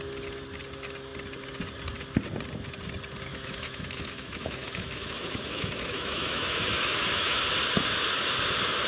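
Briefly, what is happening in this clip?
Atomic Salsa ground fountain firework burning: a steady hiss of spraying sparks with scattered crackles and pops.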